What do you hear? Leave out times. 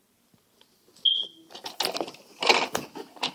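Plastic toy wheel loader being pushed and shoved through a pile of wooden blocks, paper and confetti on a hardwood floor.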